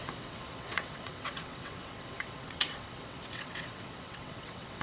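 Scattered light clicks and taps of small plastic LEGO pieces being handled, pressed together and picked from a loose pile on a table, with one sharper click about two and a half seconds in.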